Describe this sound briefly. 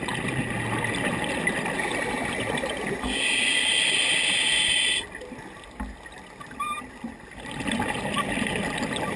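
Scuba diver breathing through a regulator underwater.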